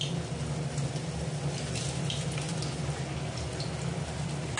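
Vegetable balls deep-frying in hot oil in a wok: a steady sizzle with faint crackles, and one sharp clink near the end.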